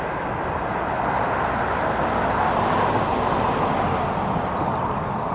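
Distant container freight train rolling past, a steady rumble of wagons on the rails.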